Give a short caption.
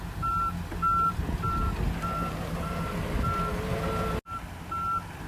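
A heavy diesel engine running under load with a reversing alarm beeping steadily over it, likely from the D31 bulldozer backing up. The engine note swells and falls back several times.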